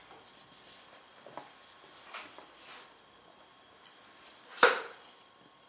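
Pencil scratching in short strokes on paper and a ruler sliding and being shifted on a desk, with a few small clicks. One sharp knock, the loudest sound, comes about five seconds in.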